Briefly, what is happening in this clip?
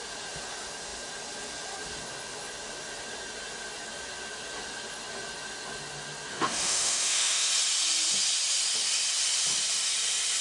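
Bagnall saddle-tank steam locomotive: a steady hiss of steam.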